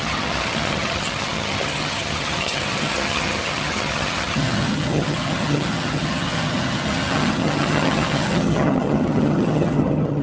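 Heavy tropical rain pouring steadily. About four and a half seconds in, a long low rumble of thunder builds beneath it and is strongest near the end, before the sound fades out.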